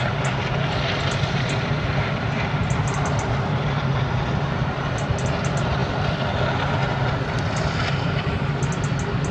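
Steady industrial roar of a coal-fired thermal power plant, a continuous rushing noise over a low, even hum.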